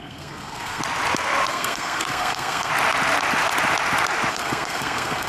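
Audience applauding, swelling in over the first second, with single loud claps standing out at a steady beat of about three a second.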